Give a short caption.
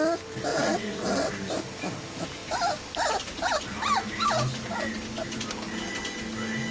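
Puppies whining.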